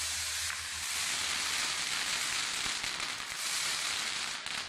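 Fireworks on a torito, a bull-shaped pyrotechnic frame, burning: a loud steady hiss of spraying sparks with rapid crackling pops.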